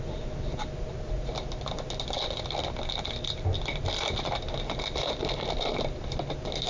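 Trading cards handled by hand: faint scraping and clicking as the card stock slides and taps against other cards, in a series of small, irregular sounds.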